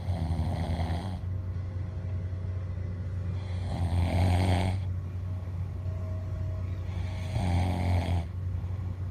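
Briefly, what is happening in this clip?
A sleeping person snoring in a regular rhythm.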